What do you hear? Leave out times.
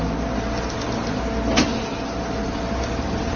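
Concrete mixer pump running steadily, with a constant pitched hum.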